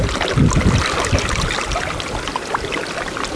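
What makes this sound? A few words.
wind and water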